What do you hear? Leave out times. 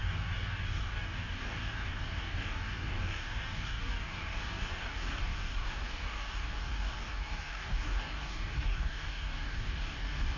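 Motorboat under way at speed.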